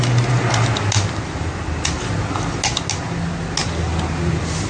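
Scattered sharp, light clicks and taps, about eight at irregular intervals, from handling a plastic measuring cup while melted butter is poured into a pan of milk and water, over a faint low hum.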